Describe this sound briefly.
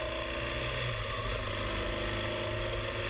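Motorcycle riding at road speed, heard from a low front mount: heavy wind rumble on the microphone and road noise over the running engine.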